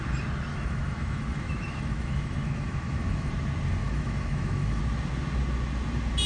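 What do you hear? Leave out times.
Road traffic heard from inside a car creeping through heavy traffic: a steady low engine rumble.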